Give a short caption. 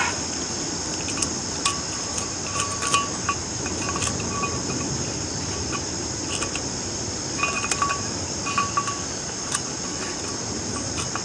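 Steady high-pitched insect chorus, with scattered small metallic clicks and taps as a micrometer is set against a brake rotor to measure its thickness.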